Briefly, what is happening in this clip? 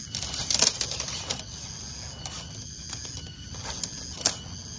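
Objects being handled: a run of clicks, rustles and clatter over steady, high insect chirping.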